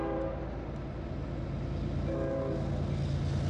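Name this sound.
train horn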